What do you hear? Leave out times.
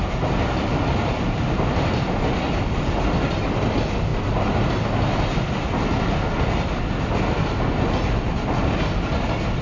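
Pak Business Express passenger coaches running past at speed behind a GMU-30 diesel locomotive, a steady unbroken noise of steel wheels on the rails.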